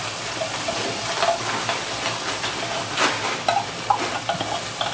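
Canned corned beef frying in hot oil in a pan, a steady sizzle, with a few short clicks and scrapes of a spoon working the meat.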